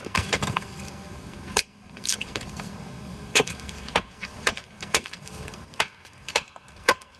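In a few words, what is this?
axe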